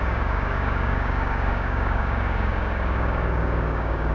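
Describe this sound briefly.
A vehicle engine running under way, its pitch climbing as it pulls and dropping back at several breaks that sound like gear changes, over a steady hiss of road noise.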